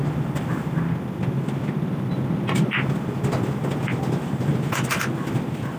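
Snooker break-off: sharp clicks of cue and balls about two and a half seconds in as the cue ball strikes the pack of reds, then a few more quick ball-on-ball clicks around four and a half seconds in. A steady low hum runs underneath.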